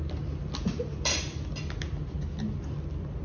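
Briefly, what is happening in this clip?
Cutlery and dishes clinking during a meal: a handful of sharp clicks of forks and spoons against plates.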